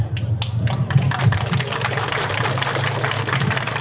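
Audience applauding: a dense, even patter of clapping that starts about half a second in.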